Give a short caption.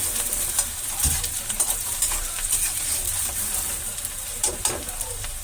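Chopped onions sizzling in hot oil in a kadhai, with a steady hiss.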